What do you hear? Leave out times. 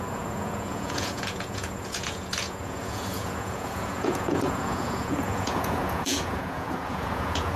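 Scattered sharp clicks and taps of hand tools and metal parts being handled.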